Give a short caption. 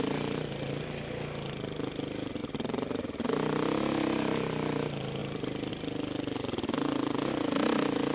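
Four-stroke single-cylinder dirt bike engine, heard from the rider's helmet, revving up and easing off again and again as the throttle is worked along a rough bush trail. A few sharp knocks from the bike over the rough ground come through at intervals.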